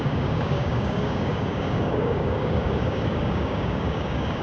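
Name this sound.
propeller plane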